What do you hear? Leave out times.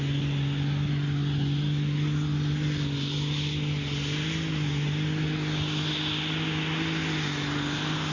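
Case IH super stock pulling tractor's turbocharged diesel engine under full load, dragging the weight sled.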